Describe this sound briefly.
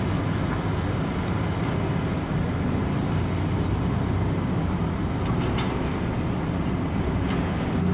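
City street traffic.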